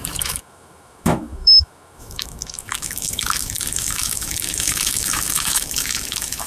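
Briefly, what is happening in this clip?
Close-up handling sounds of lipstick being repaired: scattered sharp clicks and taps of the lipstick case, with several stretches of scraping and rubbing, among them a cotton swab scrubbing inside a small plastic lipstick holder.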